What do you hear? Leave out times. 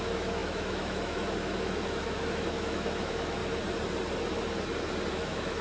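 Case TV450B compact track loader's diesel engine running steadily, with a constant tone over the engine noise, while its lift arms raise the bucket.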